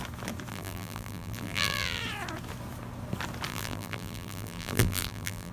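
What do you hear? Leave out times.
Young kittens play-fighting on newspaper: scattered rustling and scratching.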